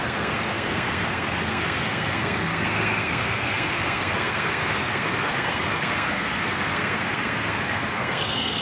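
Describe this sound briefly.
Steady road traffic on a multi-lane road: motorcycles, cars and auto-rickshaws driving past, with a continuous rush of tyres and engines.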